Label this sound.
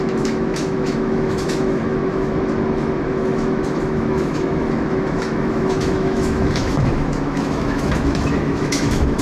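room hum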